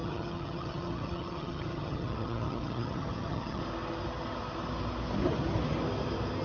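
Atlas 150W wheeled excavator's engine running steadily, with a few held tones over its hum. A little past four and a half seconds in, soil spills from the raised bucket.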